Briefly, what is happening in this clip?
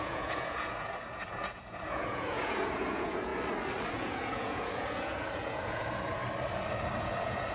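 Brazing torch burning with a steady hiss as a filter drier is brazed into the copper refrigerant line.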